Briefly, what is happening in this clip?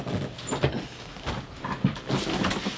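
A person stirring and moving at a desk.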